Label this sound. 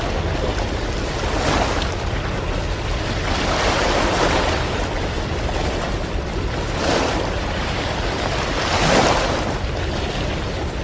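soundscape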